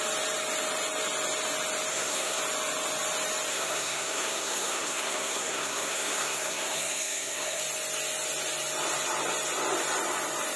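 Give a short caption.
Kortex KTX-R5D electric pressure washer running, its 1.8 kW motor and pump giving a steady whine under the hiss of the high-pressure water jet spraying mud off a car's lower door and sill.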